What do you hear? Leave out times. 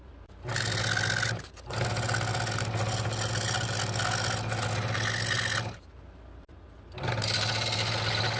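Scroll saw running with a fine number 3 blade, cutting walnut: a steady motor hum under the hiss of the blade sawing through the wood. It cuts off abruptly in five short gaps.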